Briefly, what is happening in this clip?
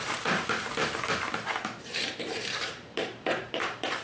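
Wooden paddle scraping and knocking against a wooden bowl as cooked sushi rice is stirred and turned with rice vinegar, a rapid irregular run of scrapes and taps.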